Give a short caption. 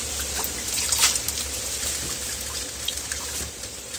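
Water trickling and dripping, with scattered small splashes and sharp clicks.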